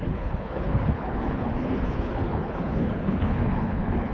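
Wind buffeting the microphone, a steady rough rumble.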